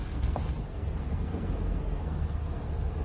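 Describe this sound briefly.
Scania L94UB bus's five-cylinder diesel engine and ZF automatic driveline running, heard from inside the passenger saloon as a steady low drone with road noise. A few short bursts of hiss or rattle come through.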